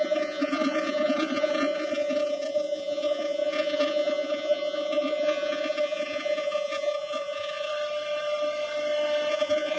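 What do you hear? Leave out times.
CNC router spindle cutting a wood-based board: a steady electric-spindle whine over the hiss of the bit chipping the board.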